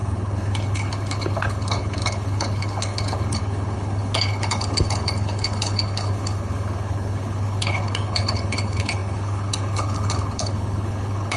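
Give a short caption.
A spoon stirring iced sharbat in drinking glasses, with spoon and ice cubes clinking against the glass in several short bursts.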